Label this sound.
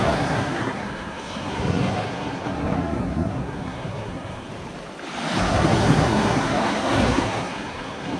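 ocean waves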